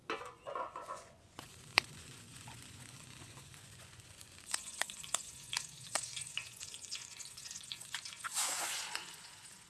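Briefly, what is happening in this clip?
Hot oil sizzling and spitting in a steel frying pan over a campfire as an egg fries.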